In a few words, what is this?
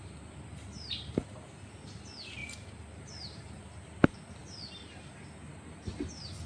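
rooster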